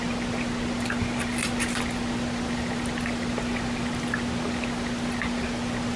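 Kitchen scissors cutting a boiled crab leg shell: a few faint, scattered snips and cracks, the clearest under one and a half seconds in, over a steady low hum.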